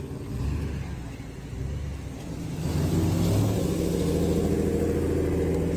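Lowered pickup trucks driving slowly past at close range. A Ford F-150 Lightning's engine goes by first. Then a Ram 1500's engine and exhaust swell into a steady deep rumble from about two and a half seconds in, easing off just before the end.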